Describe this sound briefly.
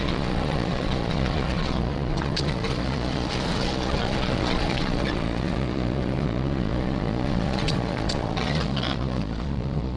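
Nissan Patrol 4x4 heard from inside the cab, its engine running steadily at low speed over rough ground. Scattered knocks and rattles come from the bumps.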